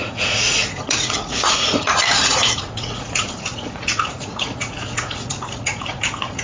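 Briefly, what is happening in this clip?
Metal spoon clinking and scraping against a small metal bowl and pot while eating, many short scattered clinks.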